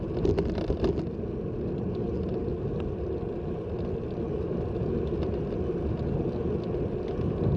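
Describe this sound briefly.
Steady wind rush on an action camera's microphone and tyre noise from a road bicycle ridden at about 25–29 km/h, with a few short rattles or clicks along the way.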